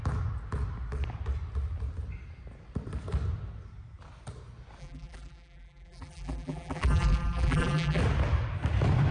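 Basketball being dribbled on a hardwood gym court: a run of steady bounces, a lull of a few seconds, then hard, quick dribbles from about seven seconds in.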